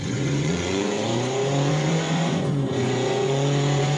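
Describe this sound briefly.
Suzuki Jimny Katana's engine revving hard under load as it climbs a rocky off-road trail.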